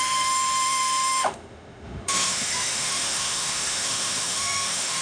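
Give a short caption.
Pneumatic air ratchet running at a steady high whine, removing fasteners from a removed oil filter housing. It gives a short blip.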